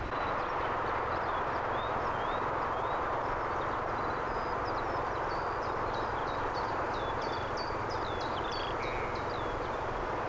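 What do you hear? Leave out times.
Songbirds chirp throughout over the steady distant whine and rush of a Gulfstream G600's jet engines on the runway.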